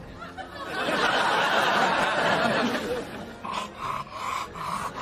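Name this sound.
audience laughter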